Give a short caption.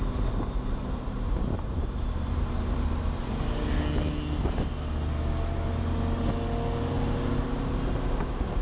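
Race car engine running hard, its pitch climbing in long rises several times and dropping back between them as the driver shifts or lifts.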